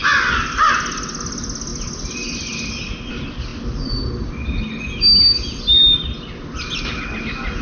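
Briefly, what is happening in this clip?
Morning chorus of several songbirds.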